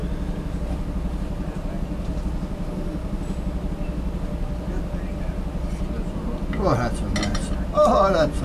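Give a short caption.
A sheet of glass being handled on a workbench: a few knocks and clinks.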